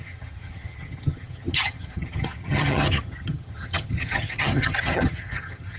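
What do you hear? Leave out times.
Young puppies suckling at their mother's teats, with small wet clicks and nuzzling rustles.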